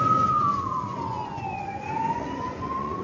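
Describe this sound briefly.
Fire engine siren wailing.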